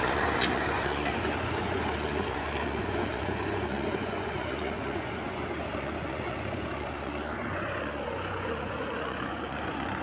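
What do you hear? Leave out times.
Tractor's diesel engine running under load as it works a flooded paddy field on cage wheels.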